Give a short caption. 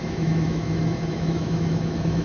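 Elizabeth line Class 345 electric train approaching slowly.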